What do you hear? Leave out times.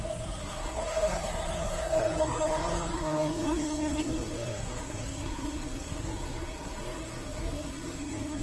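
Skywalker Sirius FPV plane's electric motor and propeller whining steadily over a hiss.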